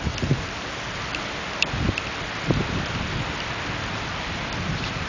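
Steady rain falling during a thunderstorm, with a few sharp taps of drops striking close by.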